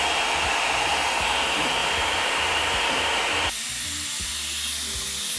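Hand-held hair dryer blowing steadily. About three and a half seconds in, its rush thins to a higher hiss.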